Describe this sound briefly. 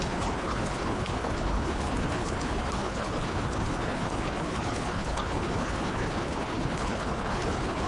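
Steady rain hiss with many scattered, irregular drop ticks, even in level throughout.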